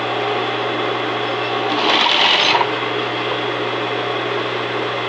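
Electric sewing machine running steadily with a low hum, stitching a narrow folded hem in thin fabric. A louder, noisier burst about one and a half seconds in lasts under a second.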